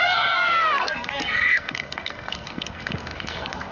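Several high-pitched voices shouting excitedly over one another for about a second and a half as a shot goes in at the goal. Scattered sharp clicks and knocks follow.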